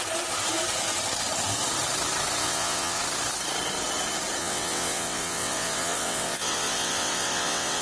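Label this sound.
hammer; belt grinder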